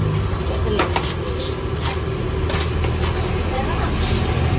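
A vehicle engine idling with a low steady hum, and a single sharp click about a second in.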